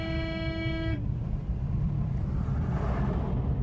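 A car horn holds one steady tone and cuts off about a second in, over the steady low rumble of road and engine noise inside a moving car. About three seconds in, a rush of noise swells as another vehicle passes close alongside.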